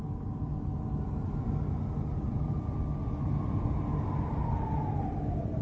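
NASA spacecraft data from Saturn's rings converted into sound: a steady, dense low rumble with eerie faint tones above it. About three seconds in, one tone begins to slide down in pitch, falling by about half by the end.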